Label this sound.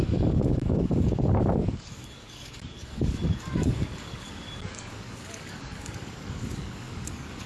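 wind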